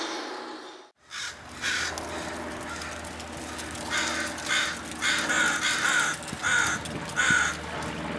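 American crow cawing repeatedly, about eight caws in short runs, over a steady low city hum. A rumbling sound fades out in the first second before the caws begin.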